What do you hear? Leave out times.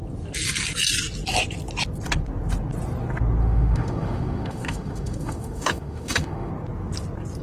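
Eating chicken biryani by hand from a metal plate: rice and chicken being mixed, squeezed and chewed, with scattered small clicks and crunches.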